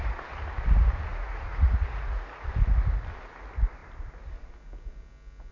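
Audience noise in a lecture hall: a broad rustle that fades away over about five seconds, with soft low thuds roughly once a second.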